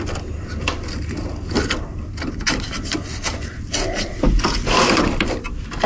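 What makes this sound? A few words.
handling noise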